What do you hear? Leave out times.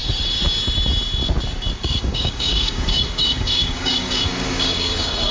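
Street traffic heard from a moving vehicle: motorcycle and car engines with a steady low rumble of wind on the microphone.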